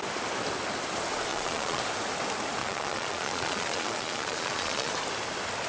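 Steady rush of a rocky river flowing over boulders and small rapids.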